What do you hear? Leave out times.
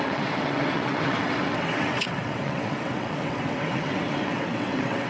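Steady engine drone of farm machinery harvesting corn.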